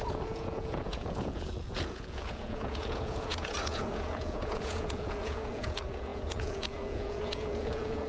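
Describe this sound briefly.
A motor vehicle's engine running at a steady, slightly wavering pitch, with heavy wind rushing over the microphone.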